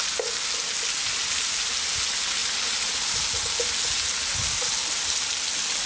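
Chopped carrots, celery root and onion sizzling steadily as they fry in rapeseed oil in a cast-iron Dutch oven, stirred with metal tongs. There is a light click a little under half a second in.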